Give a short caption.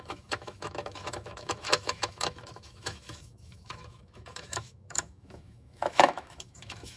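Ratchet wrench with a 13 mm socket clicking in rapid runs of strokes as it backs off the nut holding a golf cart's negative cable.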